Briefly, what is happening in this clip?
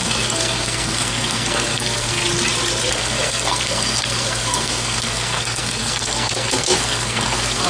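Breaded chicken wings deep-frying in a pot of hot oil: a steady sizzle.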